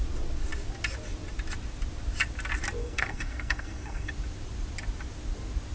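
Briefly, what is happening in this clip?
Light, irregular clicks and taps of fingers handling a 1:36 diecast model car, over a low steady hum.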